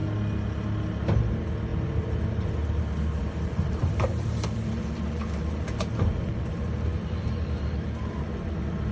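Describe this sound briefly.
ShinMaywa Press Pack GP-X packer garbage truck running its rear loading mechanism, a steady mechanical hum as it drags in and compresses a heap of privet branches. Scattered sharp cracks and snaps come through several times as the branches are crushed.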